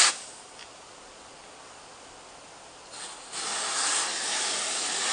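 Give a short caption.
Aerosol freeze spray hissing out of its straw nozzle in two bursts.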